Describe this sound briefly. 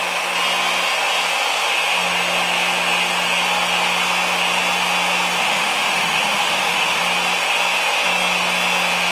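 Plunge router running steadily while routing a mortise in wood.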